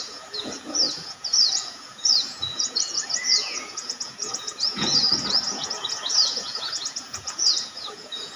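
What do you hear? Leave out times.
Wild birds chirping over and over in quick, high, short notes, with a steady faint hum of the surrounding vegetation beneath.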